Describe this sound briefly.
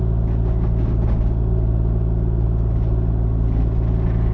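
Kubota KX-040 mini excavator's diesel engine running steadily at working speed, driving a Brush Hound FX-26 hydraulic mulcher head, with scattered short crackles and knocks as brush and small suckers are chewed up.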